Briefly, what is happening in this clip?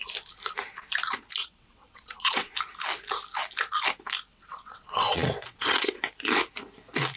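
Close-miked chewing of Doritos tortilla chips loaded with nacho toppings.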